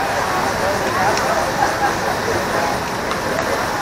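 Distant, indistinct voices of people on a baseball field, with a few faint clicks.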